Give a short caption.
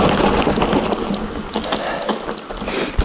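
Mountain bike rolling fast downhill over a dirt and dry-grass trail.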